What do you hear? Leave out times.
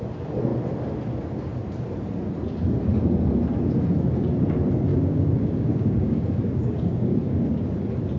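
Thunderstorm.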